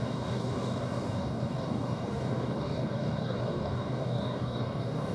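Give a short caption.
BNSF diesel locomotives and a double-stack intermodal freight train rolling past with a steady heavy rumble.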